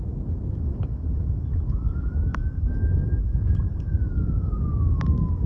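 Distant siren wailing: a single tone rises about two seconds in, holds, slides slowly down, and rises again near the end. Underneath is a steady low rumble of wind noise, with a few sharp clicks.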